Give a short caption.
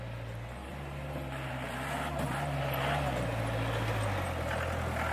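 Engine of a modified Mahindra off-road jeep driving down a rutted mud track and passing close by. The engine revs up.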